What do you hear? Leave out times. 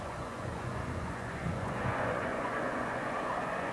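A steady drone with hiss.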